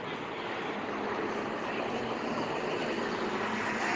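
A 2012 Nova Bus LFSA articulated city bus driving past and pulling away, its engine and tyres making a steady noise that grows a little louder.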